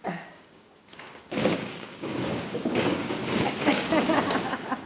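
Hollow plastic ball-pit balls clattering and rattling against each other as a person scrambles through a deep pit of them, a dense jumble of clicks that starts about one and a half seconds in.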